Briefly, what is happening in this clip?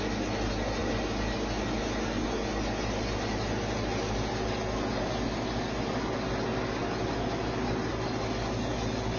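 Tractor-driven wheat thresher running steadily while threshing, the tractor engine's even hum under the thresher's dense mechanical and blowing noise.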